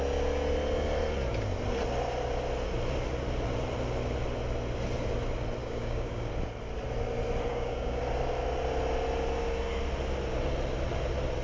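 Motorcycle engine running under way with wind and road noise. The engine note falls away about one and a half seconds in and picks up again later.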